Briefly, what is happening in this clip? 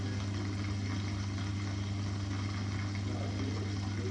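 Aquarium pump humming steadily with water bubbling.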